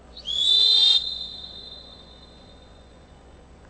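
Referee's whistle: one loud, high blast lasting under a second, starting about half a second in and cutting off sharply. Its echo hangs on for about a second afterwards.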